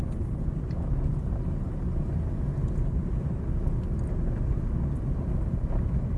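Car driving along a road with a steady low rumble of engine and tyres.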